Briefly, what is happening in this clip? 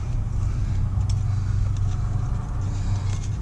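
A steady low hum, with a few scattered clicks and knocks as a removed heater blower motor and its plastic squirrel-cage fan are handled.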